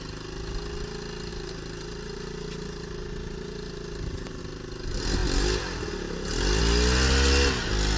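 Go-kart's small 79cc four-stroke engine idling steadily, then revving up and down from about five seconds in as the kart pulls away, loudest a second or two later.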